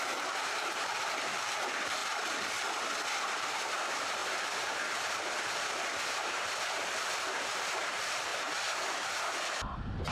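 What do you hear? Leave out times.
Thunderbolt-2000 truck-mounted multiple rocket launcher ripple-firing a salvo: a loud, steady rushing roar of rocket motors.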